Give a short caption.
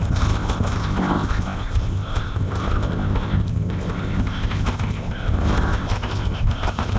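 Mountain bike riding down a dusty dirt trail, heard from a camera mounted on the bike: a steady rush of wind on the microphone with the rumble of tyres on dirt and the bike rattling over bumps.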